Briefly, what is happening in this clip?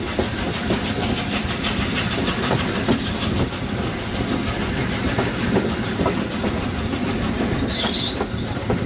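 Steam locomotive 60163 Tornado, a Peppercorn A1, running with its train, heard from a carriage close behind it: the steady noise of the train on the move, with wheels clattering over the rail joints.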